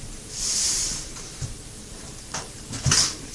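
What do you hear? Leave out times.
Handling noises as a canvas-stretched diamond painting is carried in and stood against the wall: a few light knocks and thumps with two short rustles.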